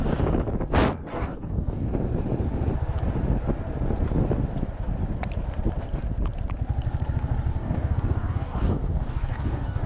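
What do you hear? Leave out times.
Wind buffeting the microphone of a moving motorcycle, with the engine's rumble running underneath.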